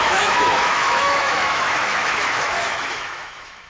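An audience applauding, with a few voices calling out in the first second or so; the applause fades away near the end.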